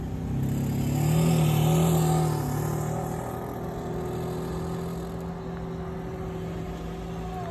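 Ferrari Enzo's V12 engine pulling away: the revs rise and it is loudest about one and a half seconds in, then the note settles steadier and a little quieter as the car drives off.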